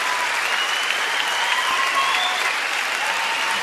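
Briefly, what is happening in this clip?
Concert crowd applauding and cheering, with scattered shouts and whoops over the clapping.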